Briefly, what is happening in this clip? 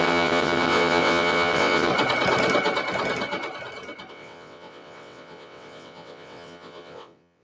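Sewing machine stitching through overlapped leather scraps.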